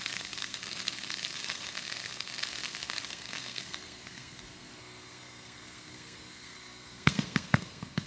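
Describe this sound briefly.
Consumer 25-shot firework cake. A steady hissing crackle runs for most of the first two-thirds.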